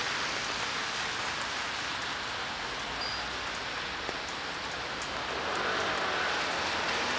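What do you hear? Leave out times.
Steady rain falling.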